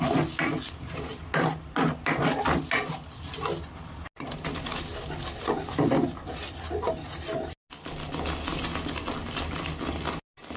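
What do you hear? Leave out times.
A steel spoon stirring thick spinach gravy in a steel pan, with repeated clinks and scrapes of metal against the pan. The sound breaks off abruptly several times.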